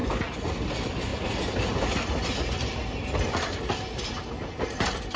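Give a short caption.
Hiroden streetcars rolling through a tram junction, their wheels clacking over the points and rail crossings.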